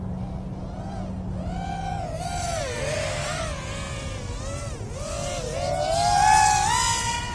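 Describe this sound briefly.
4-inch racing quadcopter's brushless motors whining, the pitch rising and falling as the throttle changes in flight.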